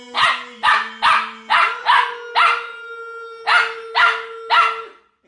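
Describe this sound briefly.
Young Biewer terrier barking: about nine short, high, sharp barks in quick succession, with a brief gap after the sixth, over a faint steady held tone.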